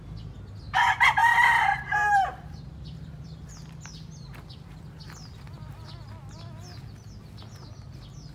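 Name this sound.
rooster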